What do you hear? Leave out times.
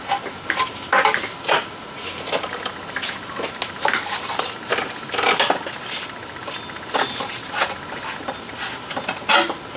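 Scattered light clicks, knocks and rubbing from gloved hands working a timing belt onto the cam sprockets of an Audi 2.8 V6.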